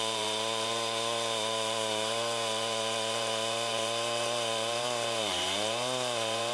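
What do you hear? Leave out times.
Holzfforma G372XT 71cc two-stroke chainsaw, a clone of the Husqvarna 372 X-Torq, cutting through a log at full throttle. It revs up as the cut begins.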